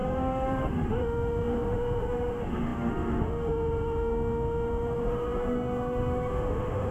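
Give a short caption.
Kawasaki ZX-10R's inline-four engine through an SC Project CRT aftermarket exhaust, under way on the road.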